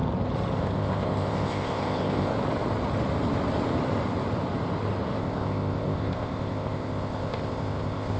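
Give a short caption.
Wooden fishing boats' engines running steadily over breaking surf.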